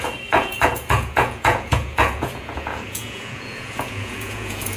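Stone pestle pounding garlic and spices into a wet paste in a stone mortar: a quick run of dull knocks, about three a second, that grows softer and sparser after about two seconds.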